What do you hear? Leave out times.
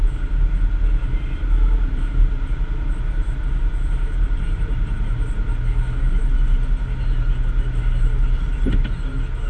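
Can-Am ATV engine idling steadily while the machine stands still, heard close up through the hood-mounted camera.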